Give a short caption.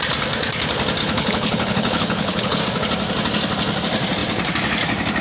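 Drum concrete mixer running steadily, with crushed stone clattering as it is tipped in and scattered knocks and rattles of the machinery. People's voices are heard over it.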